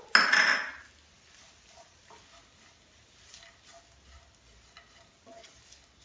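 A short loud burst of noise about half a second in. Then faint scattered taps and scrapes of a wooden spatula stirring a dry mixture in a nonstick frying pan.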